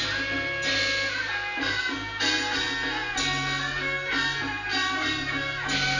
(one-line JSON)
{"title": "Beitou - Taiwanese Opera", "date": "2013-07-21 15:06:00", "description": "Taiwanese Opera, Sony PCM D50 + Soundman OKM II", "latitude": "25.14", "longitude": "121.49", "altitude": "19", "timezone": "Asia/Taipei"}